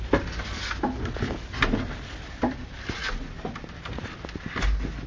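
Irregular wooden knocks and creaks in a windmill's timber interior, coming every half second to a second over a low rumble and fading out near the end.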